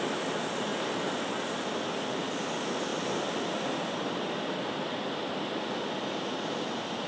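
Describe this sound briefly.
Steady running noise of a Bargstedt TLF 411 panel storage gantry traveling on its overhead rails.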